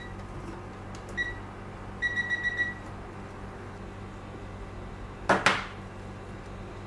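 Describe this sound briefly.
Hot-air rework station beeping as its buttons are pressed.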